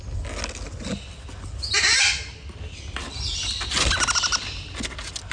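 Downy parrot chicks in a cardboard box giving rapid, buzzy begging calls, with one louder harsh squawk about one and a half seconds in.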